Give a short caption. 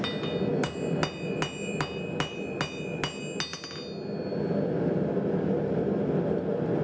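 Hand hammer striking red-hot steel on an anvil, each blow with a bright metallic ring.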